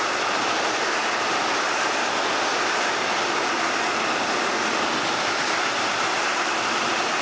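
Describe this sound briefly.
Freight train wagons rolling past at close range: a loud, steady rumble of wheels on rail.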